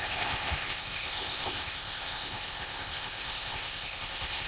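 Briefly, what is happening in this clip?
Sawmill's vertical band saw running steadily, sawing lengthwise through a palm tree trunk.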